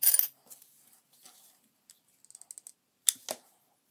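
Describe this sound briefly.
Hard crystal-look beads clinking on glass as they are picked up and pressed onto the rim of a mirror.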